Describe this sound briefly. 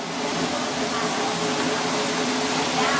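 Kitchen ambience: a steady noisy hum with occasional clinks of metal cookware and utensils.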